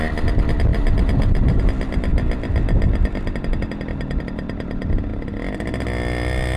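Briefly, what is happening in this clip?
Simson moped's single-cylinder two-stroke engine running under way.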